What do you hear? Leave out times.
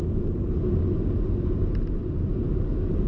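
Steady low rumble of tyres and engine inside a moving car's cabin at cruising speed.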